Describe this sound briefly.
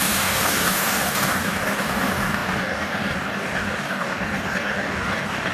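An electric multiple-unit train standing in the station, its onboard equipment humming steadily.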